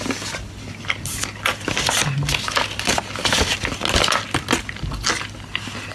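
Paper wrapper of a Tony's Chocolonely chocolate bar crinkling as it is handled and folded, a run of crackles loudest about three and a half seconds in.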